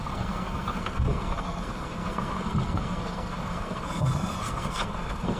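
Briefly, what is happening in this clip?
Small motorboat's engine running with a low steady hum, with a few soft knocks scattered through it.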